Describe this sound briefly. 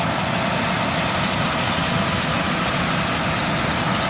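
John Deere 6230R tractor engine and a trailed Grimme SE 75-55 harvester's machinery running steadily under load while lifting onions.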